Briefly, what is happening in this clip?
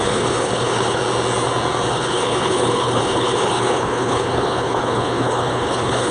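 Gold cordless hair clipper running with a steady buzz as it fades the short hair at the side of the head.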